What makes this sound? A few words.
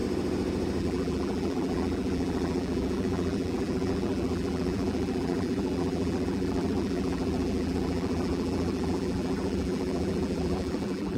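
air compressor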